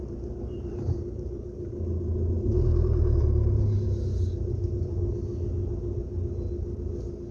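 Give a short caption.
Low, steady rumble of a car's engine and cabin as it idles and creeps forward in slow traffic, swelling louder a couple of times as it pulls ahead.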